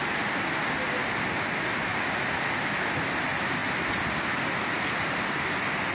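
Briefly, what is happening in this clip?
The Great Falls of the Passaic River: a large waterfall in full flow, its falling water making a steady, even rush.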